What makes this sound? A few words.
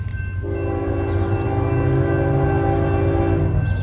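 train horn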